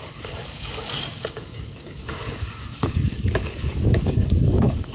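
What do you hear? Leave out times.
Wooden spoon stirring boiled cowpea leaves into frying onions and tomatoes in a clay pot.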